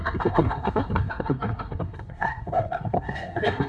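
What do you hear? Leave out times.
A young woman laughing heartily in quick repeated bursts.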